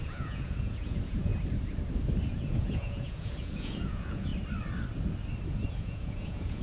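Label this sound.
wind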